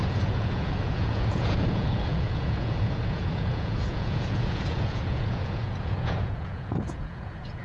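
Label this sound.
vehicle horn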